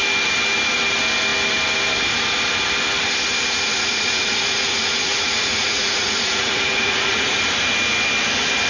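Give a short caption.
CNC stair router's 7-horsepower spindle running at speed while routing a pine stair board, a steady high whine over a loud steady rushing noise.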